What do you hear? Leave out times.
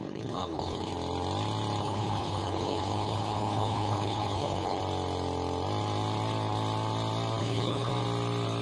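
52cc Stihl two-stroke chainsaw with a 20-inch bar, idling.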